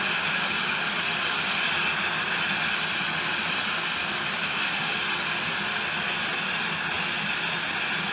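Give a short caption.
Steam locomotives standing with steam escaping in a loud, steady hiss that carries on without a break.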